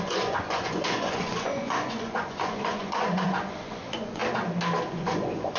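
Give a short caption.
Irregular clicks and taps of a budgerigar's beak and feet on a wire cage.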